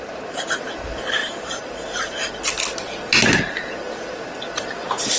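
Cardstock and paper being handled on a craft desk: small scattered rustles and clicks, with one sharp tap about three seconds in and a brief rustle near the end.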